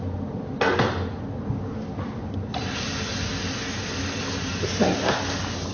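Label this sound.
hiss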